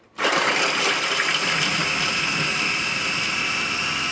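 Electric mini food chopper chopping garlic cloves: a click, then the motor starts about half a second in and runs steadily with a high whine.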